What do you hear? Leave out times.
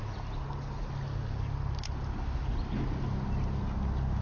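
Shallow river running over stones, a steady rushing hiss.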